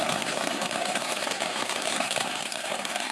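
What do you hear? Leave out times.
Two Funny Car drag racing engines running steadily at idle on the starting line while the cars are staged.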